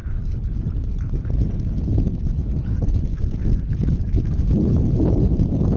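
Wind buffeting the camera microphone, with a steady low rumble and soft irregular thumps, growing louder about four and a half seconds in.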